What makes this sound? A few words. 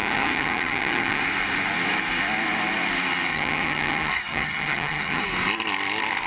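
motorcycle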